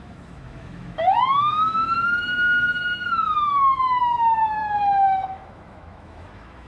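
Ambulance siren giving one long wail. It starts about half a second in, sweeps quickly up in pitch, holds, then slowly falls and cuts off a few seconds later.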